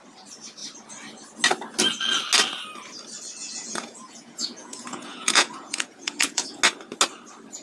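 Small sharp clicks and taps of an 18650 lithium-ion cell, a plastic battery holder with spring contacts and multimeter test leads being handled: a cluster of clicks about one and a half seconds in and another about five and a half to six and a half seconds in.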